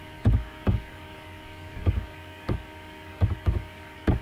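Computer keyboard keys being typed one at a time: about seven heavy, knocking taps at an uneven pace, some in quick pairs.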